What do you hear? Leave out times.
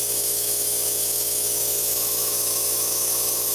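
Sandblasting gun in a blasting cabinet blasting abrasive at a rusted steel wrench to strip the rust: a loud, steady hiss of compressed air and grit that runs without a break.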